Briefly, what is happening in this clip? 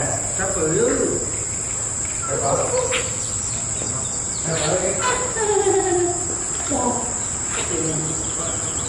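A steady, high-pitched chorus of insects drones throughout, with faint voices talking now and then.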